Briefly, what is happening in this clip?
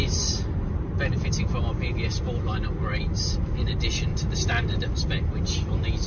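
Steady diesel engine and road noise inside the cabin of a Citroen Dispatch van with a 1.6 BlueHDi 115 four-cylinder turbodiesel, driving along an open road.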